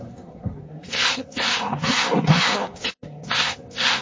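Hard-bristle wooden hair brush swept repeatedly through short, shampoo-lathered wavy hair: a scratchy brushing in quick strokes, about three a second, starting about half a second in.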